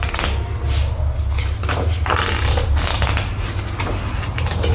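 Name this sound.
book pages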